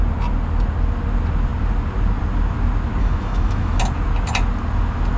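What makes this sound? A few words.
tow truck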